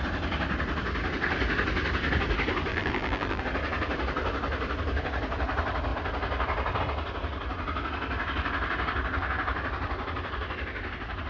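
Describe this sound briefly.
Steam-hauled passenger train behind NSWGR 59 class 2-8-2 locomotive No. 5917 rolling away down the line, the clatter of its carriage wheels on the rails fading steadily as it recedes.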